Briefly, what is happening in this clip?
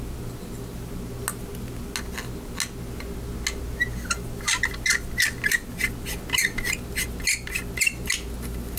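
Metal lightsaber hilt parts being handled and screwed together: scattered clicks and taps, with three runs of rapid clicking as the threaded sections are turned.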